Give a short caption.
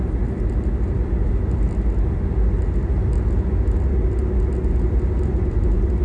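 Steady low rumble of a car driving at road speed, heard from inside the cabin: tyre and road noise with the engine's drone underneath.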